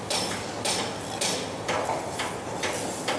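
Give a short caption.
Construction work inside a building.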